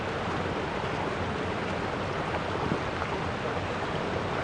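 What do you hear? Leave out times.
Steady rushing of a mountain river running over rocks.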